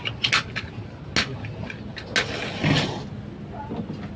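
Gas stove igniter clicking, about four sharp clicks over two and a half seconds, with a brief hiss after the last one as the burner is lit.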